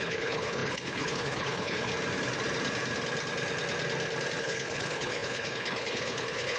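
Gravity-feed air spray gun hissing steadily as it sprays wood finish, over the even pulsing run of an air compressor.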